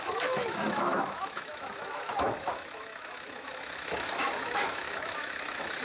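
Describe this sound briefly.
Several people talking and calling over one another, with frequent knocks and clatters of corrugated roofing sheets and timber beams being pulled off a roof and handled.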